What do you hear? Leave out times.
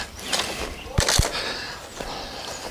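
Footsteps of a man walking across a grass lawn: soft, irregular thuds with some faint rustling.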